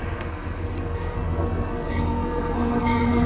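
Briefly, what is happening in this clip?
MRS AC44i diesel-electric locomotive approaching and passing close by at the head of a freight train, its sound growing steadily louder.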